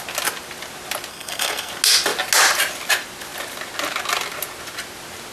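Clear plastic clamshell packaging crackling and clicking as it is pried open by hand, with two sharp snaps about halfway through, then it goes still near the end.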